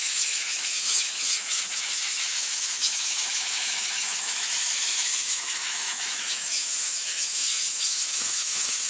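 Compressed-air blow gun hissing steadily as it blows dust off a car engine.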